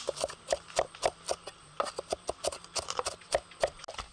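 Cleaver mincing shallots on a wooden chopping board: a quick, even run of sharp knocks, about four a second, growing sparser and fainter near the end.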